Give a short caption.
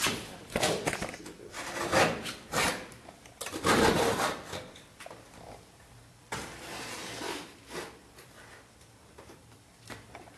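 A brush or tool rubbing and scraping over a painted canvas in irregular strokes, several of them louder.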